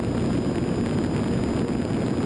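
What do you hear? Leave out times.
Radio-controlled model airplane's motor and propeller running steadily, heard close up from a camera mounted on the plane, mixed with dense rushing airflow noise.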